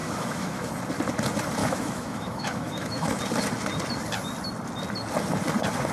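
Mute swan and Canada geese fighting on the water: splashing and wing-flapping, heard as a string of short slaps and splashes over a steady rushing noise, with a few faint high chirps.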